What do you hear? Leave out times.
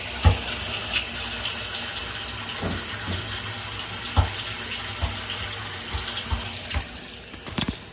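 Whirlpool direct-drive top-load washing machine filling for the rinse: a steady stream of water pouring into the tub.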